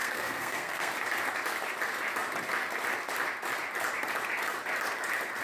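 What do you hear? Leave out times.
A small group of people applauding.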